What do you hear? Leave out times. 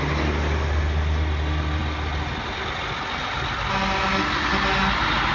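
Heavy diesel trucks in a parade passing one after another, their engines making a deep drone that swells and fades with each truck.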